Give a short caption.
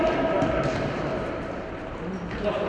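Futsal game in a sports hall: players' voices calling out, echoing in the hall, with the sharp knocks of the ball being kicked and bouncing on the hard floor.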